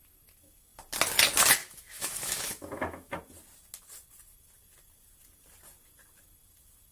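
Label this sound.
playing cards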